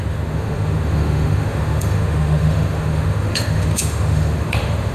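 A few light clicks of a metal spoon against a small glass bowl, the loudest as the spoon is set down in it, over a steady low hum.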